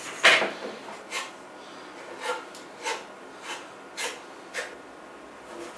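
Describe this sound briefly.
A putty knife scraping and tapping as it takes filler from a tin and spreads it on a 3D-printed plastic boat hull.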